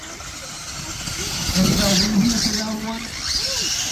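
Radio-controlled monster trucks launching and racing on a dirt track: motors and tyres on dirt build to their loudest about two seconds in. A voice calls out over them.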